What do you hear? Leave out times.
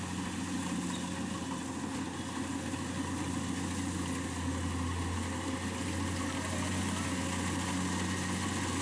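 Kubota rice combine harvester's diesel engine running steadily as the machine harvests, with a low, even drone that grows gradually louder.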